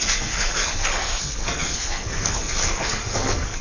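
Classroom room noise: faint rustling and shuffling with scattered small knocks, and no clear voice.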